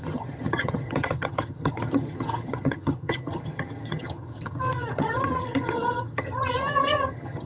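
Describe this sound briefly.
Metal spoons clinking and scraping against stainless steel bowls, with sipping of soup, in many scattered short clicks.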